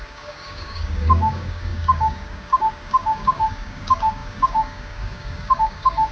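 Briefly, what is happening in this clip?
Mobile phone alerting to an incoming SMS, the payment confirmation: faint, short two-note beeps, each a higher note falling to a slightly lower one, repeated at irregular intervals.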